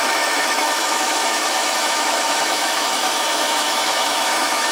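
Benchtop metal lathe turning a mild-steel bar at 250 RPM under power feed, a carbide insert taking an oiled finishing cut: a steady hiss of the cut, with faint steady tones from the machine running underneath.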